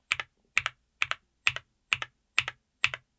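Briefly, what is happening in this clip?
Dareu EK75 Pro gasket-mount mechanical keyboard, with Dareu Sky V3 linear switches and PBT double-shot keycaps, typed on fast with both hands.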